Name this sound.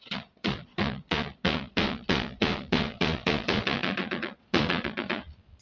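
hammer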